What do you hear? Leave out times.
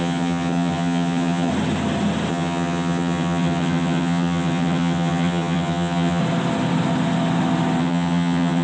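New Holland wheat combine harvester running steadily.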